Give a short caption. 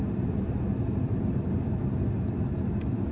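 Steady low roar of jet engines and rushing air heard inside an airliner's passenger cabin, with a faint steady hum running through it.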